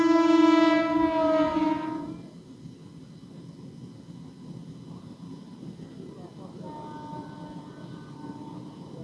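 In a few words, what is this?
train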